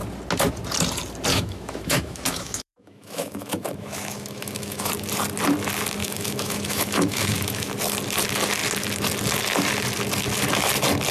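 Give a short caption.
Hands working slime. First a soft blue slime is pressed and torn with faint small clicks.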